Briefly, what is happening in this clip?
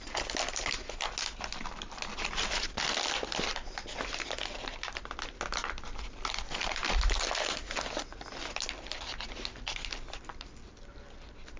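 Brown paper hamburger wrapper crinkling and rustling in the hands while a large burger is bitten and chewed, in irregular crackles with several louder bursts of rustling.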